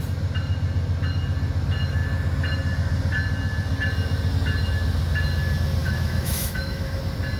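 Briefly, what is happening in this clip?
GE Genesis P40DC diesel locomotive pulling a passenger train away from a station, its engine running under load and growing louder as it nears and passes. Over the engine a ringing tone repeats at an even pace, likely the locomotive's bell.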